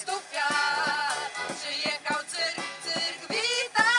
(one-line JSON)
{"title": "rynek Sienny, Białystok, Poland - Wschód Kultury - Inny Wymiar 2018", "date": "2018-08-30 16:27:00", "latitude": "53.13", "longitude": "23.15", "altitude": "147", "timezone": "GMT+1"}